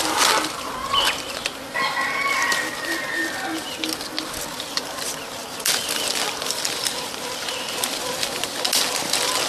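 Chickens clucking in a low, pulsing series, over a faint rustle of leaves. Two sharp snaps about five and a half and eight and a half seconds in are the loudest sounds, as green citrus fruit is picked from the branches.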